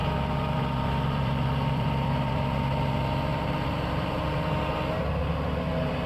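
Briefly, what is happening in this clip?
SANY SY75C mini excavator's diesel engine running steadily as the machine digs, a low drone with thin steady whining tones above it, easing slightly for a moment late on.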